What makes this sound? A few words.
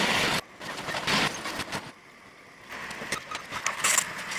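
construction machinery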